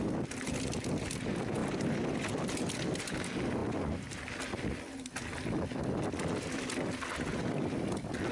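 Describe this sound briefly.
Mountain bike rolling fast down a rough dirt trail: a constant rattle of tyres over rocks and roots and the bike shaking.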